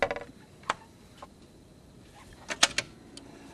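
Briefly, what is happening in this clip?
A record player being handled: a handful of separate clicks and light knocks as a vinyl record is set on the platter and the tonearm is brought over to it.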